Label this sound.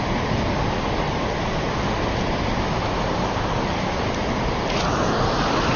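rushing water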